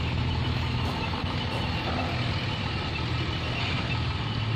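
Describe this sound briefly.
Submerged arc welding machine running, its power source giving a steady low mains hum over a noisy haze.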